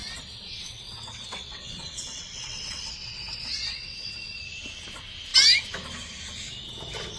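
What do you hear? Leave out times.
Red mosaic canary hens chirping and twittering in their cages, a steady stream of high calls.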